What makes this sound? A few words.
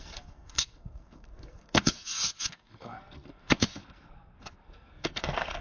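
nail gun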